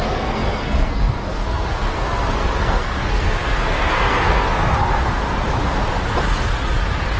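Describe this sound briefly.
Street traffic noise heard from a moving bicycle, with a steady low rumble of wind on the microphone.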